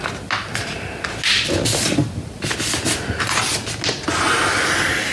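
A sheet of paper being folded by hand: faint crinkles and taps as the corner is laid over, with one sharper snap about one and a half seconds in. Near the end, a steady soft hiss of fingers sliding along the fold to crease it.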